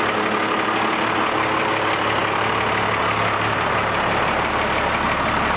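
Cummins 24-valve diesel with compound turbos idling steadily while the pickup creeps forward at idle, with no ticking that would point to an exhaust leak after the turbo install.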